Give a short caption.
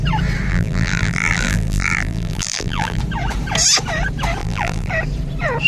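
Captive grey francolin calling.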